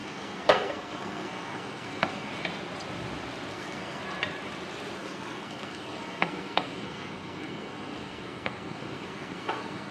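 Chopped onions sizzling in hot oil in a karahi, stirred with a wooden spatula that knocks against the pan now and then, the loudest knock about half a second in.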